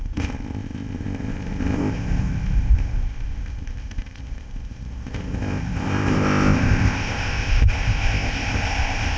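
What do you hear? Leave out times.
Motocross bike engine revving up and falling back as it is ridden over the track, heard through a helmet camera with wind rushing over the microphone.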